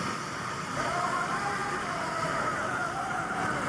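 Helicopter running on the ground with its rotors turning: a steady rushing engine and rotor noise, with a crowd's voices wavering over it.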